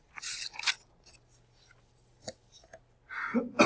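A man coughing near the end, after a short breathy sound about half a second in and a couple of faint clicks.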